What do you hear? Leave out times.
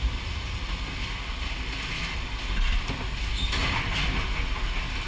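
Ghost train car rolling along its track through a dark ride, a steady low rumble broken by sharp knocks and bangs at irregular intervals.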